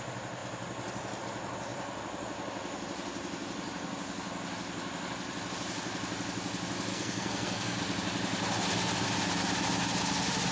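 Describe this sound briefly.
Diesel locomotive hauling a passenger train approaching and passing close by.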